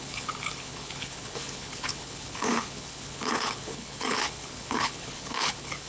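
Crunchy bites and chewing of a kohlrabi pickle: a few faint clicks, then about two and a half seconds in six loud crunches, roughly two-thirds of a second apart.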